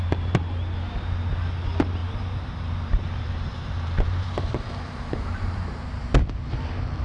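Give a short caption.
Fireworks display.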